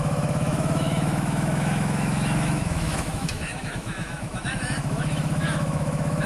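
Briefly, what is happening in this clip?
Vehicle engine running steadily as it moves along a road, with indistinct voices over it.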